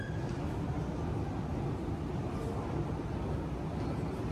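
Metro escalator running with a steady low mechanical rumble, heard from on board as it carries riders down the inclined tunnel. A brief high tone sounds right at the start.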